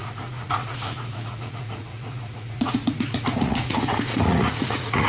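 Young wolfdog panting hard from rough play, soft at first, then rapid and louder about three seconds in.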